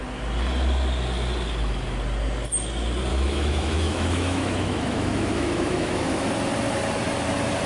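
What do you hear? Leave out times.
Isuzu 285 truck's diesel engine working hard under a heavy trailer load on a steep climb.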